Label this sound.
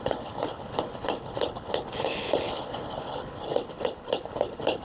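snuff tin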